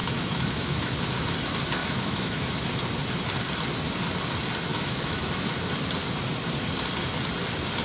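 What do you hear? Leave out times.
Steady rain falling.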